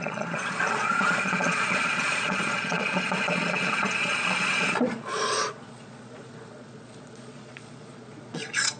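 Water bubbling and gurgling through a glass recycler dab rig as air is drawn through it, with many small pops over an airy hiss. It stops with a click about four and a half seconds in, followed by a short rush of air.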